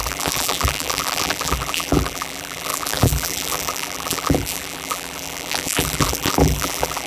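Kittens scrabbling and pouncing on carpet and tugging the camera strap: irregular soft thumps, scuffles and clicks of paws and of the jostled camera.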